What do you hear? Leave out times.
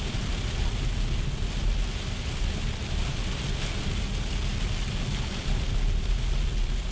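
Heavy rain drumming on a car's roof and windshield, heard from inside the moving car, over a steady rumble of tyres on the wet road.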